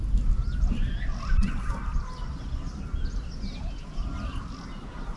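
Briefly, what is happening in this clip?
Spotted dove cooing.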